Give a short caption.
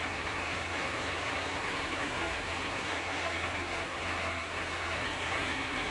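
Steady drone of the towing boat's engine running under load, a constant low hum that does not change, with a hiss of wind and sea over it.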